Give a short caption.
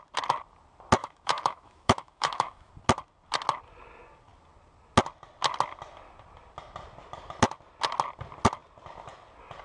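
Paintball markers firing during a game: sharp pops scattered irregularly, some single and some in quick strings of two or three.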